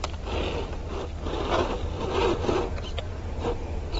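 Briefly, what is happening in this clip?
Axial Capra RC crawler's tyres scrabbling and crunching on sandstone and grit as it works up a rock ledge.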